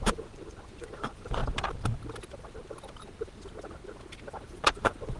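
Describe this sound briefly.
Cordless drill boring holes in a door for a deadbolt, run in bursts.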